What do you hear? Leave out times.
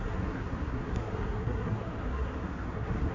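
Electric scooter (IO Hawk Legend lite) riding along a street: steady wind and road rumble with a steady motor hum, and a few light clicks.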